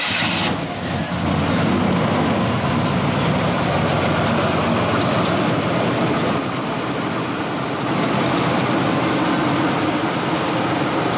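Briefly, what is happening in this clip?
1979 Chevrolet K10's 400 small-block V8 cranking on the starter.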